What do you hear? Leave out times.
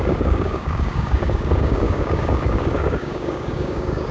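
Wind buffeting the microphone over the running of small motor scooter engines on the move.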